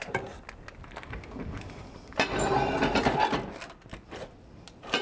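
Stoneware baking dish and its glass lid being handled with oven mitts: a few clinks and knocks of ceramic and glass, and about two and a half seconds in a louder stretch of parchment paper rustling for about a second.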